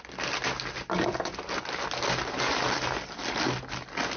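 A small mail parcel's packaging being crinkled and torn open by hand, with a few sharp rips.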